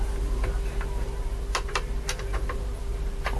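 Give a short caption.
Irregular small metallic clicks and ticks of a hand screwdriver undoing the two screws that hold a small oil pump on.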